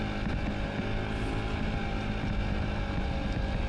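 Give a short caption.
Honda Ruckus scooter's small engine running at low speed, its pitch drifting a little up and down as it rolls along.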